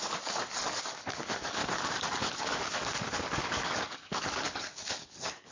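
Folded paper slips rattling and rustling inside a bag being shaken hard, a rapid run of crackles that thins out after about four seconds.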